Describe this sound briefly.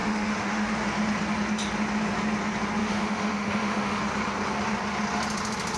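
A bus engine idling steadily with a constant low hum, under the murmur of a queue of people.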